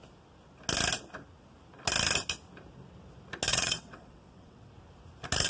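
Hand ratchet wrench being worked: four short bursts of ratcheting, a second or more apart, the last one the longest.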